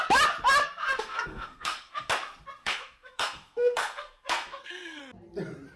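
A man laughing loudly in high, rising whoops, then a run of about nine sharp smacks, roughly two a second, that stops about four seconds in.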